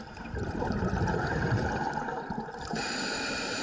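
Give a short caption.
Scuba diver breathing through a regulator underwater.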